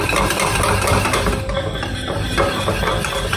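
Wire whisk beating runny batter in a bowl: quick, faint, irregular ticks of the wires against the bowl over a soft wet stirring.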